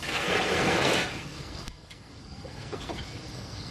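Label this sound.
hoe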